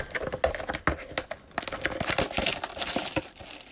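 Plastic shrink-wrap crinkling and tearing as it is stripped off a cardboard trading-card blaster box, with sharp clicks and rustles of the box being handled. The crackling thickens about halfway through.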